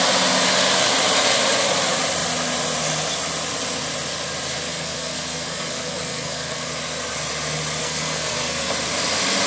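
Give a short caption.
Valtra T191 tractor's six-cylinder diesel engine running steadily under load as it drives a rear rotary implement through flooded paddy mud.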